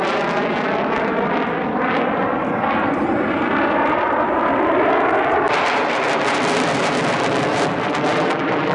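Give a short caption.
A JASDF F-4EJ Phantom II in flight, its twin J79 turbojets making a loud, continuous jet noise.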